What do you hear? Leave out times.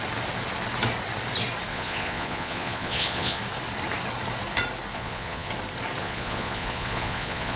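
Flat beans and eggplant in a metal wok, bubbling and sizzling steadily in oil with mustard paste.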